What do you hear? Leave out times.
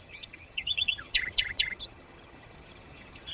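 Small birds chirping and calling: scattered short chirps and quick downward sweeps.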